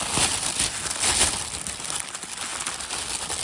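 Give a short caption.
Packaging crinkling and rustling in irregular handling bursts as a diamond painting kit is opened and its canvas unwrapped.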